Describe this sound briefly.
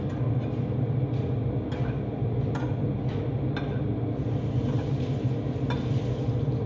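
A slotted metal turner scraping and tapping against a non-stick frying pan as pancakes are turned and pressed.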